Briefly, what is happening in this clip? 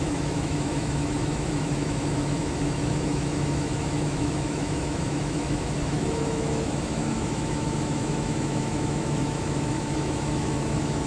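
SCR Comp SCR50M rotary screw air compressor running steadily: a constant whirring hum with several held tones.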